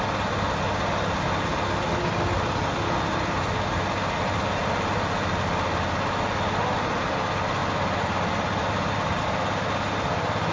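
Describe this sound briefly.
Small petrol engine of a car-wash pressure pump running steadily at an even speed.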